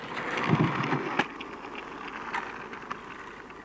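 Skateboard wheels rolling on asphalt, getting louder to a peak about a second in, then a sharp clack of the board about one and a half seconds in and a lighter knock about a second later.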